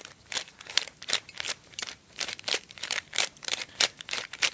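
Dayan Guhong 3x3 speedcube being turned quickly by hand: a rapid run of light plastic clicks and clacks as the layers snap round, about four a second.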